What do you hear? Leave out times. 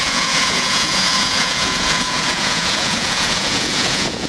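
Mixed freight train behind a Class 189 electric locomotive passing close: wagons' wheels rolling steadily over the rails with clickety-clack from the joints and faint high wheel squeal.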